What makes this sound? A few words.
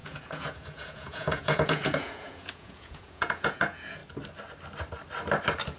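metal case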